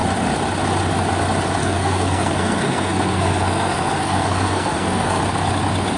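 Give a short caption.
Kubota rice combine harvester's diesel engine running steadily as the machine cuts and threshes rice: a constant low drone with mechanical noise over it.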